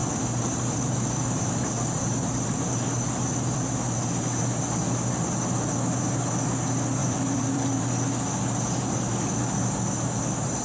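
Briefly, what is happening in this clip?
Steady, high-pitched insect drone of a summer day, with a low steady hum underneath.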